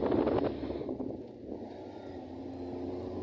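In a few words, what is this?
wind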